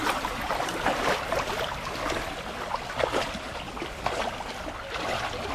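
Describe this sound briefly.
Water splashing and sloshing as legs wade through thigh-deep, clear spring water, in a continuous, irregular run of splashes.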